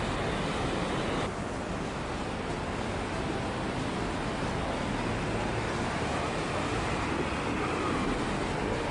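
Steady rush of fast-flowing water, such as a mountain stream. About one and a half seconds in, its tone shifts abruptly and the higher hiss drops.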